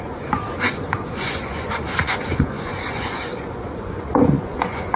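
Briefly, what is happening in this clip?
Thin dough being rolled out on a wooden board with a long thin rolling pin: faint rubbing and small taps, with two light knocks.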